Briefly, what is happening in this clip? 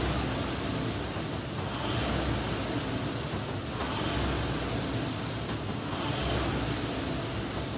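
Concept2 indoor rowing machine's air-resistance flywheel whooshing as it is driven through hard strokes.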